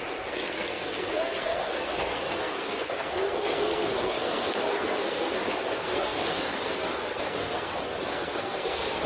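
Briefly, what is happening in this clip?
Channel water washing and sloshing against the stone blocks of a jetty, an unbroken wash of splashing.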